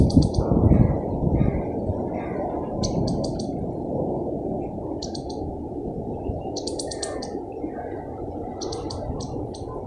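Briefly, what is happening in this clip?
Small birds chirping.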